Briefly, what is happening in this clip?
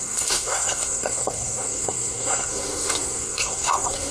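A steel tumbler being handled and rinsed.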